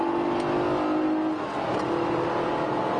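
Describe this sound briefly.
Ferrari engine, heard from inside the cabin, pulling hard and rising in pitch as the car accelerates out of a chicane.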